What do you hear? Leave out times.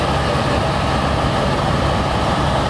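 Helicopter engine and rotor heard from inside the cabin in flight: a loud, steady drone with several held tones.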